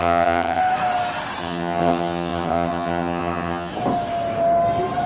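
The LNER A3 Pacific steam locomotive Flying Scotsman moving, its wheels and motion giving a steady running noise with a high squeal that comes and goes every second or two and a couple of brief knocks.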